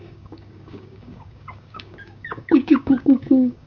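Three-week-old Toy Fox Terrier puppy whimpering: a quick run of five or six short, high cries starting about two and a half seconds in.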